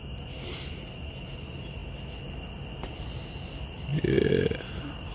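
Crickets chirping steadily in several high pitches, with a brief, louder low sound lasting about half a second about three and a half seconds in.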